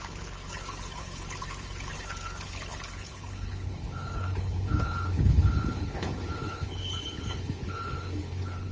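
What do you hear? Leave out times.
Water trickling and splashing into a small pool.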